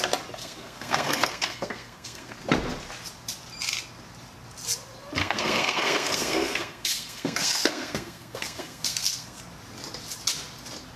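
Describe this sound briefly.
Clicks, knocks and rustling from handling things at an SUV's open rear door.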